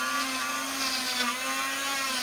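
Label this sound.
router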